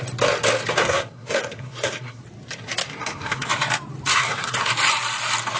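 Steel differential gears and the spider cross clinking and scraping against each other and against a metal washing pan as they are scrubbed with rags in soapy liquid: sharp clinks in the first half, then steady scrubbing and sloshing from about two-thirds of the way in.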